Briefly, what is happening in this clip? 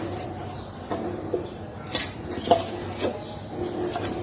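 Pieces of peeled Chinese yam dropped one at a time into a steel pot of water, with about ten short knocks and small splashes, some with a brief ring of the pot or dish.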